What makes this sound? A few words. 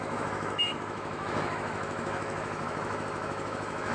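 engine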